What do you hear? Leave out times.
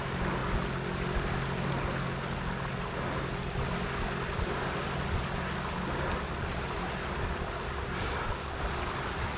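Recumbent trike wheels ploughing through floodwater, a steady rushing splash of spray.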